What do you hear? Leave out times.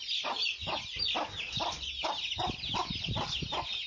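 A brood of Jersey Giant (gigante negro) chicks peeping continuously in a dense high-pitched chorus.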